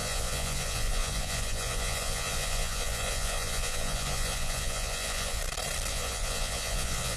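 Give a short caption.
Very loud, heavily distorted and clipped steady noise with several constant tones running through it.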